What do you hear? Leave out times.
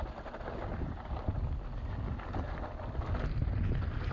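Wind buffeting the GoPro 7 Black's microphone, a dense low rumbling rush.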